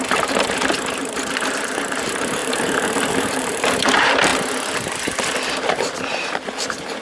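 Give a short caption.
Giant Talon mountain bike ridden over a dirt singletrack: steady tyre and trail noise, with the bike clattering and knocking over bumps throughout.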